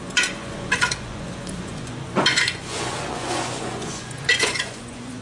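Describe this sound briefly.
Metal tongs clinking and scraping against lumps of burning charcoal and the metal grill box as the coals are raked out toward the edges. The clinks come in irregular clusters of sharp taps.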